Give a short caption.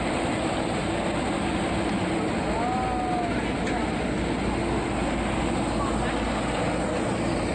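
JCB 3DX backhoe loader's diesel engine running steadily while its backhoe digs through landslide mud.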